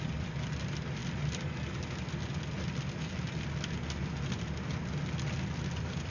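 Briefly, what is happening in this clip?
Steady low rumble of a car's engine and tyres on a wet road, heard from inside the cabin, with scattered light ticks of rain on the windscreen.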